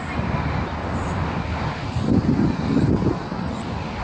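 Wind buffeting a phone microphone over a low outdoor rumble, with a few stronger gusts a little past halfway through.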